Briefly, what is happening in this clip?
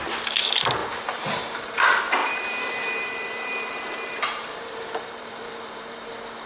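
Clicks of the 2017 Harley-Davidson Road Glide Ultra's controls as its ignition is switched on, ending in one sharp click.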